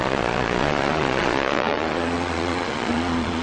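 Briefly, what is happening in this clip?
Street traffic.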